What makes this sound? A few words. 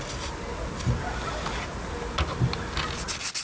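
sandpaper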